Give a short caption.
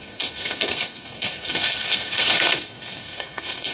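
Dry leaf litter and bamboo poles rustling and scraping in bursts as the poles are handled.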